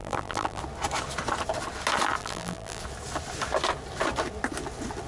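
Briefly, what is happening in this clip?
Handling noise: clicks and rustles of a clear plastic tackle box and a soft fabric case being handled.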